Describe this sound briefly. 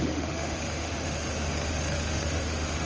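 Toyota Hilux 1KD-FTV four-cylinder turbo-diesel idling steadily, running fine with its new turbocharger and boost control solenoid fitted and the P0045 code cleared.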